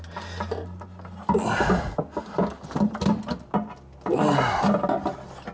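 Close rubbing and scraping handling noise of hands fitting a plastic hose clamp onto the return pump hose, in two stretches with a short pause between. A low steady hum is heard before the handling starts.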